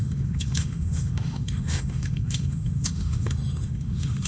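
Close-up chewing and biting of food eaten by hand, with irregular small clicks and crunches, over a steady low rumble.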